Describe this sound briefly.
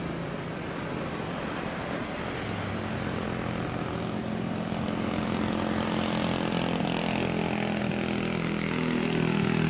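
Boeing 737-500 landing, its CFM56-3 turbofan engines running with a steady drone and a high whine.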